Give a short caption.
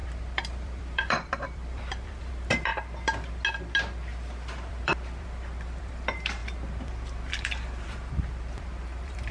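Chopsticks and a metal ladle clinking and tapping against ceramic bowls and a plate while noodle soup is served.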